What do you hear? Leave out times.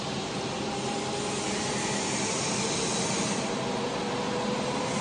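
Servo-driven four-colour flexo label printing machine running.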